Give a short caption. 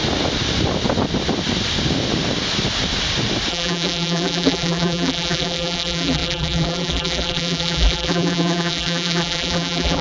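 Waterfall of the Big Sioux River in high flood flow, a loud, steady rush of falling and churning water. Wind buffets the microphone.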